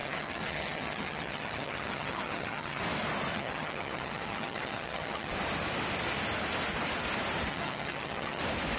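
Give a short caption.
Mountain stream rushing over rocks in small cascades, a steady, even rush of water.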